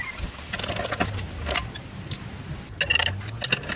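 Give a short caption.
Irregular light metal clinks and taps from hands working on the engine's chrome exhaust pipes and fittings.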